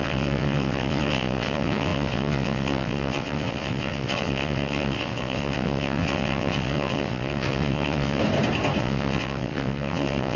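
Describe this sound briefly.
Jaw crusher running in a rock-crushing plant: a loud, continuous mechanical din with irregular clattering of stone being broken.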